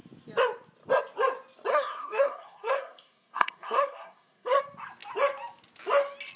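Dog barking repeatedly, about ten short barks at roughly two a second.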